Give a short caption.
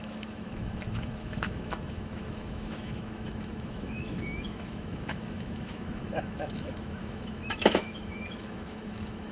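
Butter starting to melt in a hot cast-iron skillet over a charcoal grill, with faint scattered crackling. A few sharp clicks and knocks stand out over a steady low hum.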